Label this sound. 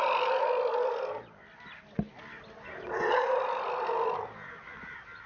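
elephant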